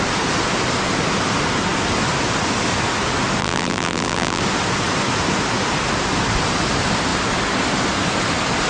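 Muddy creek in flood, its fast brown water rushing down the channel in a steady, unbroken rush.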